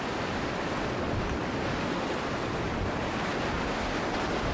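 Rushing white water of a river rapid, mixed with wind buffeting the microphone: a steady, dense noise with no breaks.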